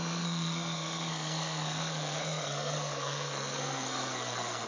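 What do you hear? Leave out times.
Turbocharged diesel engine of a Pro Stock pulling tractor running hard at full throttle under heavy load, with a high turbo whistle over it. The engine note sags slightly, climbs again.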